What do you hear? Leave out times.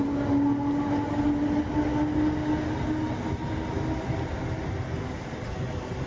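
Trains running through a station.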